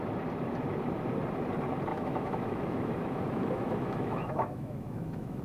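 Car engine running with a steady rumble. A short knock comes about four and a half seconds in, after which the noise eases a little. This is the car that keeps jerking and won't run properly.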